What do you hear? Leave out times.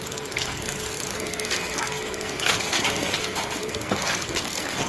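River water lapping and trickling against a floating platform and its pilings, with a few small splashes and knocks.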